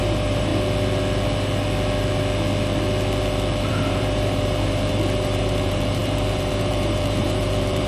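Steady machine hum in a workshop: a constant low drone with a fixed mid-pitched tone on top, unchanging throughout.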